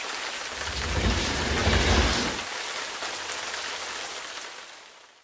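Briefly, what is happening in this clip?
Heavy rain falling steadily.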